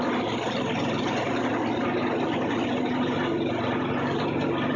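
Old Craftsman lawnmower's 3.5-horsepower engine running steadily at full revs, loaded by a belt-driven 12 V alternator charging batteries at about 24 amps.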